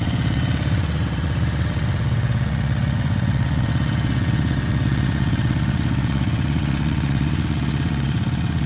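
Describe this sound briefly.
Engine of an XRot remote-controlled tracked slope mower idling steadily.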